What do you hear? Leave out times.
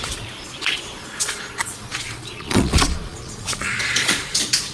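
Wooden house door being opened and shut.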